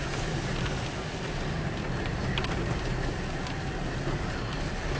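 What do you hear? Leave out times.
Steady in-car road noise from a moving car: engine and tyres running on a wet road, heard inside the cabin.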